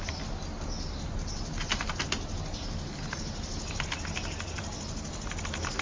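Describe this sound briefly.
Computer keyboard typing in irregular runs of clicks, with a few bird chirps and a steady low hum underneath.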